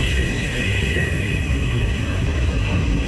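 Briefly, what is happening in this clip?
Intermodal freight train's container well cars rolling past at speed: a steady rumble of wheels on rail.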